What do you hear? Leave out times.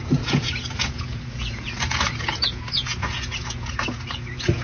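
Young chicks pecking at feed in a shallow dish, a rapid scatter of small taps, with occasional short high peeps. A steady low hum runs underneath.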